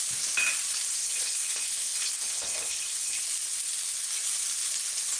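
Two peppered ribeye steaks sizzling steadily in hot oil in a frying pan, with a few faint crackles.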